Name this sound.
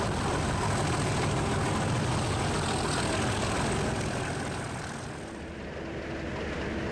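diesel locomotive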